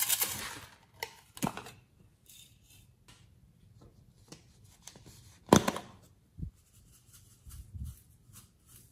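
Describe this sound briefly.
Small plastic containers being handled and opened, with sharp plastic clicks and snaps, and short rattling bursts as glitter and sprinkles are shaken out onto slime in a glass bowl.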